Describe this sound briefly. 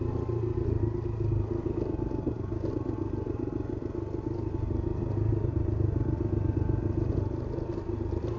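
Small motorbike engine running steadily at low speed while riding, with scattered rattles and knocks from the bike over the rough track.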